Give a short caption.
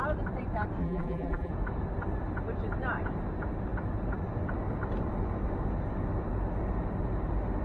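Steady drone of a semi truck's engine and tyres heard inside the cab at highway speed.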